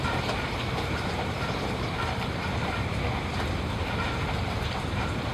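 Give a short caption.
Steady rain with a continuous low rumble underneath.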